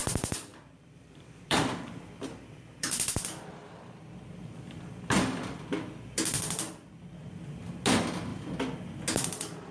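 Esmaltec Ágata gas stove's built-in spark igniter ticking in four quick bursts of rapid clicks, about three seconds apart, as the burners are lit one after another. A short burst of noise comes between the click trains.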